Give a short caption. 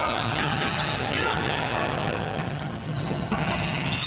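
Basketball game in a gymnasium: a ball bouncing on a hardwood court amid players' indistinct voices and calls, echoing in the large hall.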